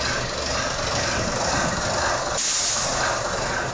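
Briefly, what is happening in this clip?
Steady running noise of a vehicle under way on its first test run, with wind on the microphone.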